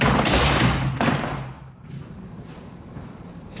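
A backpack being handled: a sudden thump with a swishing rustle about half a second in that fades over about a second, a smaller knock just after, then a few faint soft knocks.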